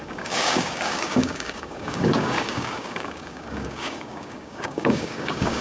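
Irregular footsteps crunching on dry ground and rustling through dry weeds and grass, with a sharper crunch about five seconds in.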